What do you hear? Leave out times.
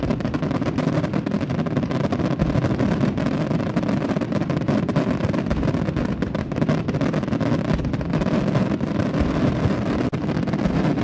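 Fireworks display: a dense, continuous barrage of aerial shell bursts and crackling effects, the bangs overlapping with no gaps between them.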